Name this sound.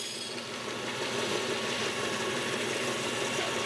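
bandsaw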